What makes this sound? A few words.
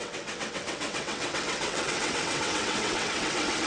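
steam train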